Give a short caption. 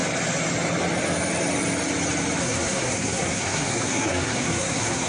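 Heavy diesel machinery running steadily at a constant pitch, with a faint high whine over it, as a large hydraulic excavator loads coal.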